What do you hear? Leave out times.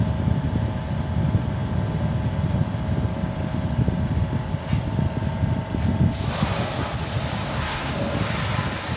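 Compressed-air paint spray gun hissing steadily as it sprays.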